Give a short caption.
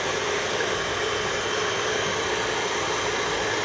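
Electric hand mixer starting up and running steadily, its beaters whisking eggs in a glass bowl.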